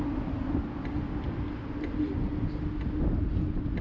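Bicycle riding along a paved path, filmed from the bike: steady wind buffeting on the camera microphone and tyre rumble on asphalt, with a steady low hum and light ticks about twice a second.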